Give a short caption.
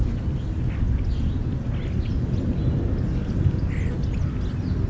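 Short bird calls and chirps scattered throughout, over a steady low rumble.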